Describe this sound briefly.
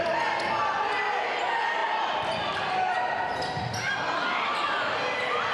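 Basketball dribbled and bouncing on a hardwood gym floor in a large echoing hall, under steady indistinct voices of players and spectators.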